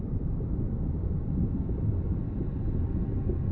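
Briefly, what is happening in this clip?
Steady, muffled low rumble of water noise picked up underwater by the camera in its housing, with no distinct events.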